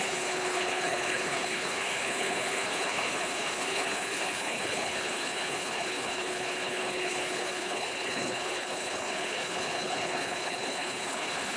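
Double-wall corrugated pipe extrusion line running: a steady machine whir with several constant whining tones over a hiss.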